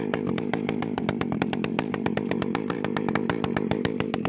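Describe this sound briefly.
Ryobi ES-3035 30 cc two-stroke chainsaw running at idle on a test start.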